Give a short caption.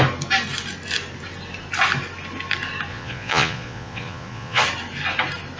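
Hand-sewing a hair weft onto a wig cap with needle and thread: about a dozen irregular sharp clicks and brief scratchy rustles as the needle goes through the weft and the thread is pulled.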